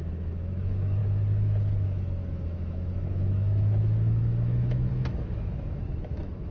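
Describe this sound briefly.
1981 DeLorean DMC-12's V6 engine, fitted with a larger-diameter aftermarket exhaust, heard from inside the cabin pulling under acceleration.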